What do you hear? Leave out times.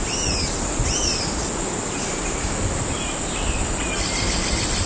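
Dusk forest insect chorus: crickets and cicadas holding two steady high-pitched drones, with short bird calls scattered throughout.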